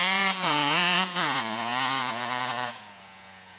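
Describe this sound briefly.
Dirt bike engines revving hard, the pitch rising and falling with the throttle as the bikes climb and turn in loose sand.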